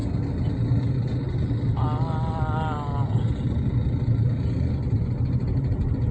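Steady low rumble of road and engine noise inside a moving car. About one and a half seconds in, a short wavering high tone sounds for a little over a second.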